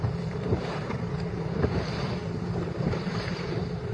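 Wind buffeting the microphone and the wash of open sea, over a steady low hum from the boat.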